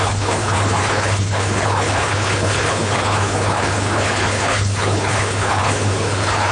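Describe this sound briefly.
Electric hand dryer blowing.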